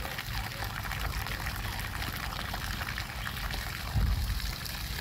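Water from a garden hose spraying in an arc and splashing steadily into a puddle on the grass, with a brief low bump about four seconds in.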